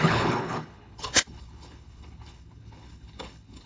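Trading cards and a clear plastic card box being handled: a rustling scrape for about the first second, a single sharp click, then faint shuffling of the cards.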